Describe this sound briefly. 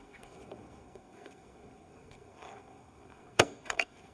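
Sharp plastic clicks as the push-in clips of a foam hood seal are pinched with needle-nose pliers and popped out through the holes of a plastic Toyota Camry grille.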